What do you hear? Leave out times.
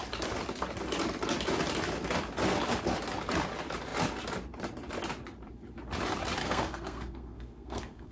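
Rummaging through plastic snack bags.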